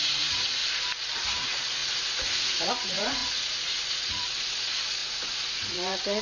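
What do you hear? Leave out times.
Beef steak frying in hot oil with onions and garlic in a non-stick pan, a steady sizzle, while a spoon bastes the steak with the pan fat.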